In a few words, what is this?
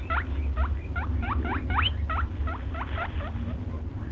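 parakeet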